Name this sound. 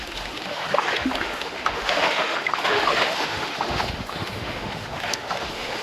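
waves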